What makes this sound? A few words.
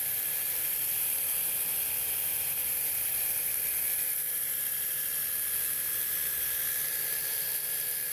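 pressure washer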